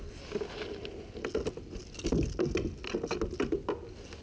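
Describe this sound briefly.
A just-landed speckled trout flopping on a plastic kayak deck as it is grabbed by hand.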